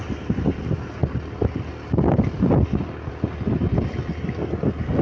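Wind rushing and buffeting over the microphone on a moving motorbike, with the bike running underneath in a low, rough rumble.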